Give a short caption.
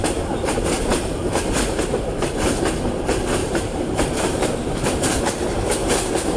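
Train running steadily along the track, its wheels clattering continuously over the rails, heard from on board.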